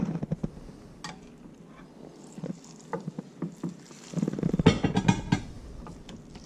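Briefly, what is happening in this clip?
Slotted metal spatula scraping and tapping against a glass baking dish while lifting baked fish fillets out of their sauce. The scrapes and clinks are irregular.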